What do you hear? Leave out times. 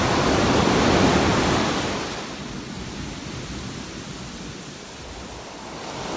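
Small ocean waves breaking on a sandy beach and washing up the shore.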